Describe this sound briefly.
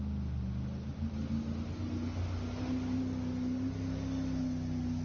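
Land Rover Discovery engine revving under load while pulling through a deep mud hole.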